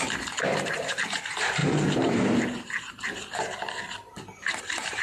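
A thin stick stirring glue and watercolour in a small plastic container, scraping irregularly with scattered light ticks against the plastic.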